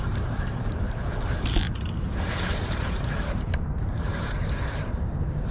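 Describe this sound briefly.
Wind buffeting the microphone, with a spinning reel being cranked to wind in fishing line and a few light clicks from the reel.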